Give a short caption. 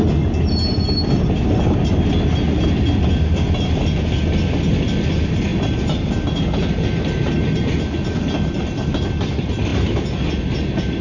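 A railroad crossing bell rings.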